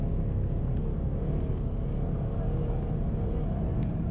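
Off-road side-by-side (UTV) engine running steadily on the move over a dirt track, a dense low rumble.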